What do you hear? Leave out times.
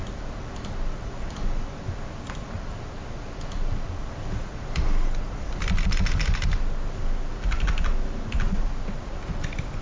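Typing on a computer keyboard: scattered keystrokes.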